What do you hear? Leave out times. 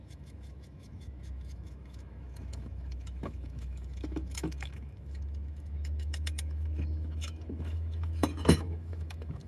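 Metal parts and tools clinking and rattling as a truck's evaporator housing and its sheet-metal bracket are worked loose by hand.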